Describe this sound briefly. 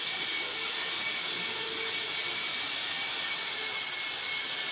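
Electric wall sander with dust extraction running steadily while sanding a plastered wall: a constant motor whine over the hiss of suction.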